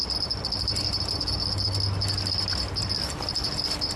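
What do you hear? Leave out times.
Insects chirring steadily in the riverbank grass, a continuous high pulsing trill, over a low hum.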